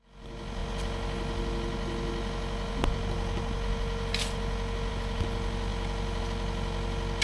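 Kubota KX080 excavator's diesel engine running steadily at idle, with a single sharp click about three seconds in.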